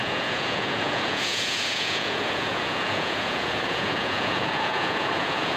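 Steady machinery noise of a timber-processing factory hall. A short burst of high hiss sounds about one and a half seconds in.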